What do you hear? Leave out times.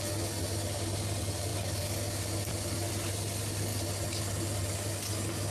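Steady low machine hum with a few faint ticks over it.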